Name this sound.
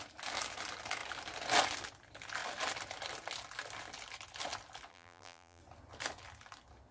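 plastic bag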